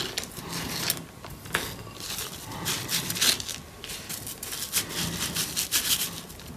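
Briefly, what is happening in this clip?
Shaving brush whipping shaving cream into lather in a ceramic bowl: a wet, crackly squishing.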